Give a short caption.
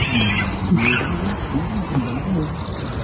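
Low, steady chirring of insects, with faint distant voices.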